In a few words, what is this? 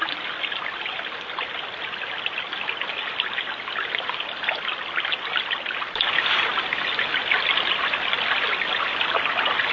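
stream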